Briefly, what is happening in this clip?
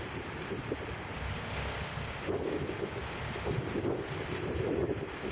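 Wind buffeting the microphone, with irregular gusts, over the low, steady running of a boom truck's engine.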